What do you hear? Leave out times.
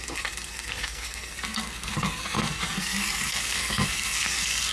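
Frying in a square nonstick egg pan.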